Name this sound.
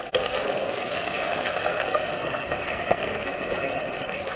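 cooking food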